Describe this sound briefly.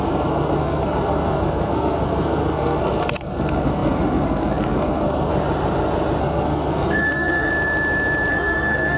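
Steady hum of a regional diesel train's engine and ventilation as it stands at a station.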